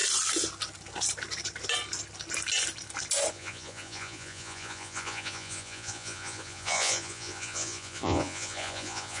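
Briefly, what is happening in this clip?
Tamarind water poured into a steel pot of fried masala and stirred in with a long steel spoon, which clinks and scrapes against the pot.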